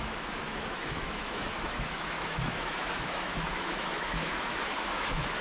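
Steady rush of running water in a slate mine, growing louder toward the end, with a few soft knocks underneath.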